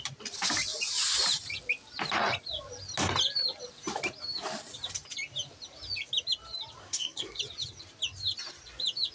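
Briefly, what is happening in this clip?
Chickens clucking and peeping in a quick, continuous run of short high chirps.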